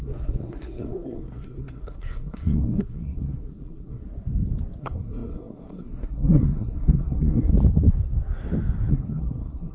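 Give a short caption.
Footsteps on dry ground and debris, with scattered knocks and clicks, under a steady high-pitched insect buzz.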